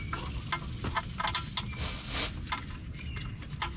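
Scattered light clicks and taps as the oil drain plug is handled and threaded back into the oil pan, over a low steady outdoor background.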